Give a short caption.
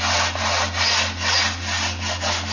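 Brush and scouring pad scrubbing a soapy panel of an old radio cabinet, quick back-and-forth rubbing strokes.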